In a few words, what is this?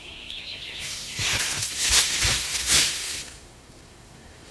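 leaves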